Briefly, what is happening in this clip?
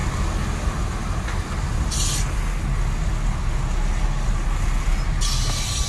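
Car being driven slowly, heard from inside the cabin: a steady low engine and tyre rumble.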